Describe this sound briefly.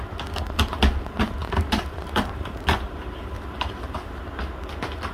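Cat claws scratching and catching on a sisal-rope scratching post.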